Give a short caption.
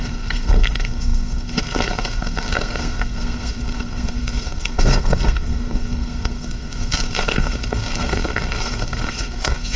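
Blocks of BSN and Chalkness gym chalk crushed and crumbled by hand into powder: a continuous crunching and crumbling with many small crackles and sharper cracks as pieces break.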